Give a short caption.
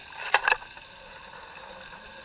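Boat engine and propeller noise heard underwater through a camera housing: a steady whine of several tones over a faint wavering low hum.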